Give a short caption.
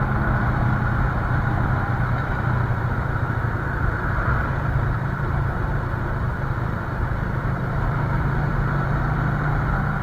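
Motorcycle engine running at a steady cruising speed, heard from on the bike, with road and wind noise.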